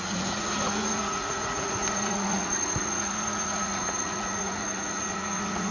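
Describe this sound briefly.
Motor and propeller of a small foam RC delta-wing plane, droning steadily at high throttle, its pitch dipping and coming back up several times as the throttle is eased and reapplied.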